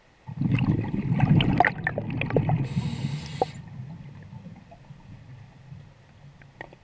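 Scuba diver's breathing underwater: a loud burst of exhaled bubbles rumbling and gurgling for about three seconds, starting suddenly under half a second in, then a short hiss from the regulator on the in-breath before it fades.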